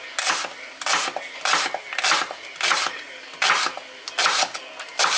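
Kitchen knife dicing a raw onion on a bamboo cutting board: about ten even cuts, a little under two a second, each blade stroke going through the onion and striking the board.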